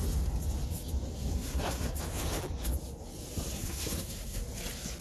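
Strong wind buffeting a car, heard inside the cabin as an uneven low rumble, with a single knock at the start.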